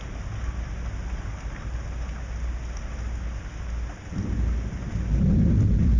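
Steady rain falling in a severe thunderstorm, with a deep rumble of thunder building about four seconds in and loudest near the end.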